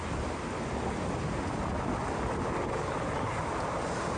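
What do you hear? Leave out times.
Street ambience.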